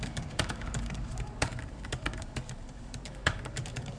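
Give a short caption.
Typing on a computer keyboard.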